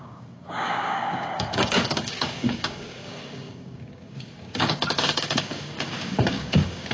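A door being opened and shut: a fast run of clicks about five seconds in, like a handle or latch being worked, then a couple of knocks as the door closes.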